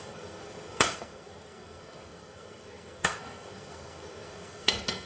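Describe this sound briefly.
Honey-garlic sauce sizzling steadily in a nonstick frying pan.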